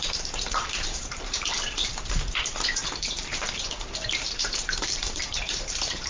water trickling through the rocks in the narrow, low tunnel.